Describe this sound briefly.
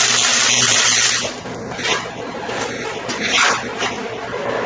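MIG welding arc sizzling as beads are laid on half-inch rebar and a steel skid shoe.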